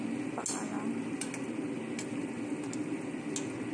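A spoon stirring sheep legs in paksiw sauce in a stainless steel pot over the steady sizzle of the cooking sauce, with a sharp clink of the spoon against the pot about half a second in and several lighter taps after.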